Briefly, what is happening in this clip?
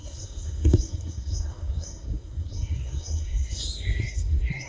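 Forest birds calling: rapid high chirping throughout, with runs of falling whistled notes, over a low rumble. A few sharp clicks stand out.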